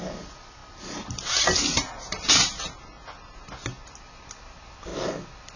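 Pencil drawing a line along a plastic set square on paper: a short scratchy stroke about a second in, then a sharp tap, the loudest sound, shortly after.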